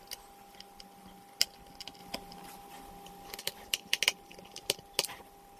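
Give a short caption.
Small screwdriver driving screws into the corners of a laptop's drive bay.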